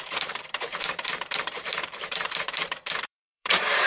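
Typewriter keys clacking in a quick, uneven run of about five or six strikes a second, then a brief pause and a short, denser flurry near the end.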